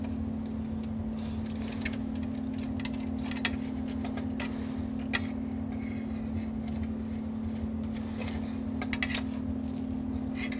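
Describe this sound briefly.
Thin wire leads rustling and ticking against each other and the metal chassis as a bundle is sorted by hand, with scattered small clicks over a steady low hum.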